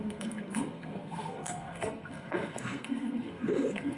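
Blue swimmer crab shell cracking and snapping as it is picked apart by hand and bitten: a few sharp clicks about a second apart, between softer eating noises.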